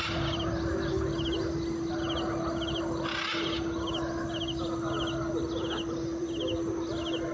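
Outdoor wildlife chirping: small groups of short high chirps repeating about every half second, with two short, louder noisy calls, one just after the start and one about three seconds in. A faint steady hum runs underneath.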